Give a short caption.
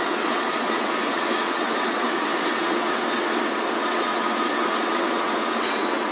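Steady rushing air of a welding booth's ventilation fan.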